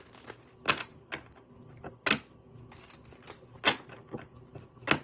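A deck of cards shuffled by hand: irregular sharp slaps and clicks of the cards, the loudest about half a second in, midway, and near the end, with soft riffling between.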